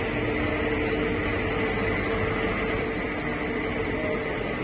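LinePlas TPE/CPE/TPU/EVA film production machine running: a steady machine noise with several high, steady whining tones over it.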